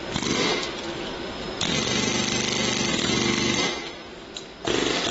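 Pneumatic air hammer with a chisel bit chattering in rapid-fire bursts as it cuts through a rubber snowmobile track. Three runs of hammering, the middle one longest and loudest, with short pauses between.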